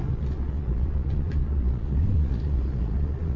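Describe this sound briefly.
Small car driving in slow city traffic: steady engine and road rumble.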